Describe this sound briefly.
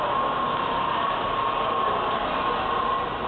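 Steady hiss and hum of a large indoor mall's background, with a faint steady tone running through it and no distinct event.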